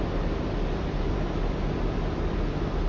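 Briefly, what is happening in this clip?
A heavy truck's diesel engine running steadily in the background.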